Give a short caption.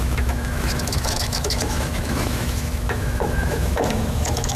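Handling noise from a transmission cooler being held and shifted against a truck's radiator support: light scrapes, rustles and several sharp clicks of metal on metal, over a low steady hum.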